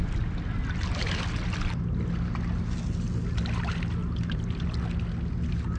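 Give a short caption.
Water lapping and trickling at the water's edge over a steady low rumble.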